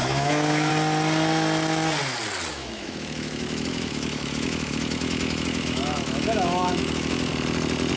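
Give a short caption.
Maruyama 26cc two-stroke brush cutter engine (34 mm bore) on a test run.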